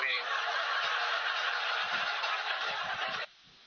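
A woman's loud, breathy laughter without clear voicing, coming through a phone's livestream audio. It cuts off suddenly about three and a half seconds in.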